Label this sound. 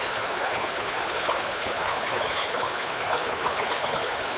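river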